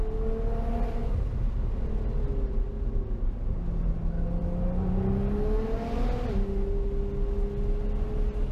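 Nissan GT-R's twin-turbo V6 heard from inside the cabin over a steady low road rumble, its engine note rising and falling. About three and a half seconds in, the pitch climbs for over two seconds, then drops suddenly.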